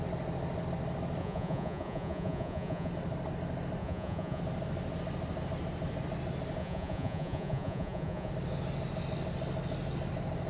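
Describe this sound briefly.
A moored boat's engine idling steadily: a low hum with a steady higher tone above it.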